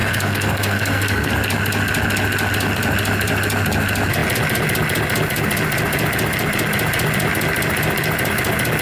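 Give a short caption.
Miniature twin-piston toy steam engine running on steam from its meths-fired boiler, ticking in a rapid, even mechanical rhythm.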